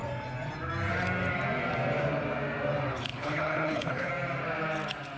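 Several sheep bleating over one another without pause, with a few short sharp clicks in between.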